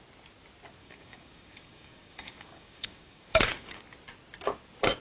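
A lidded tumbler of ice being handled: a few faint ticks, then three sharper clicks and clinks of lid, glass and ice in the second half.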